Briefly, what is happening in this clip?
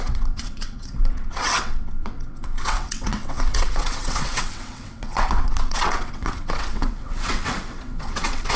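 Upper Deck SP Authentic hockey card packs being torn open by hand, their wrappers crinkling and the cards being handled.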